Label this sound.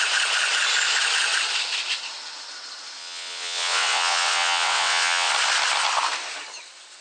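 train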